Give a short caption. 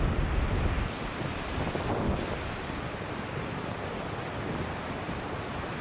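Ocean surf: low waves breaking and shallow swash washing in and out, recorded at water level so the foamy water runs right past the microphone.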